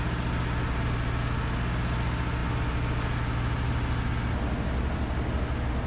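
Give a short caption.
Wood-Mizer LT15 Wide portable band sawmill running steadily, its engine driving the band blade through a log.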